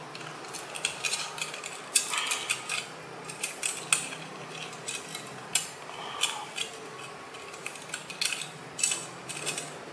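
Thin aluminium strips cut from a drink can crinkling and clicking as they are handled and bent by hand: irregular light metallic clicks, a few sharper than the rest.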